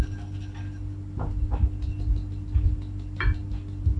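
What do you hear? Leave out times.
Flour being sifted through a red plastic sieve over a glass bowl.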